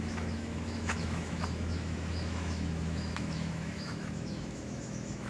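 A bird calling over and over in short high notes, two or three a second, over a low steady hum.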